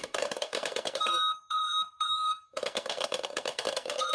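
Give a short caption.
Sonic Alert "The Skull" alarm clock going off: groups of three short high beeps alternating with a louder, fast-pulsing buzz.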